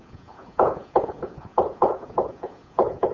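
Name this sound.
stylus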